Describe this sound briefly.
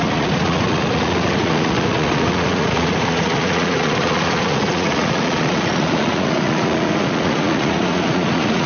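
Many small single- and twin-cylinder garden tractor engines running together as a line of garden tractors idles and creeps along, a steady dense engine noise with no pauses.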